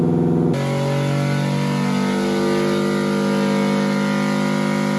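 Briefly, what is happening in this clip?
2002 Subaru WRX's turbocharged 2.0-litre flat-four engine running in gear on a chassis dyno at a steady engine speed.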